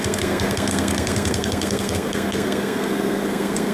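A quick, irregular run of light key clicks from typing on a computer keyboard, lasting about two and a half seconds, with a lone click near the end.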